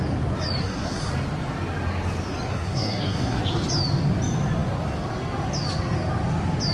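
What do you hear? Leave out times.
A small bird chirping.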